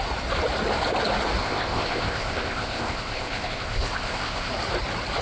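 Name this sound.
creek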